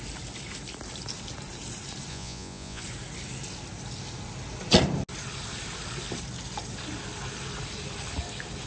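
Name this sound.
water tap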